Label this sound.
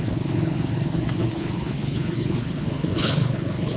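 vehicle engine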